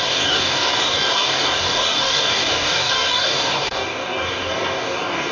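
A power tool running steadily against aluminium stock, a continuous rasping, hissing noise with a quick pulsing hum underneath. The high hiss drops back a little after about three and a half seconds in.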